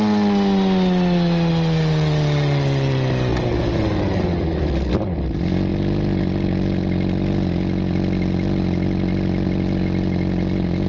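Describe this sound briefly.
2009 Suzuki GSX-R1000's inline-four engine through a Two Brothers M2 exhaust, heard close to the muffler while riding.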